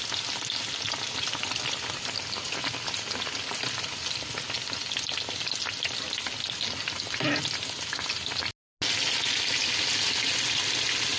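Halved bananas deep-frying in hot oil in a pan, a steady sizzle full of fine crackles, with a metal spoon turning them now and then. The sound drops out for a moment about nine seconds in.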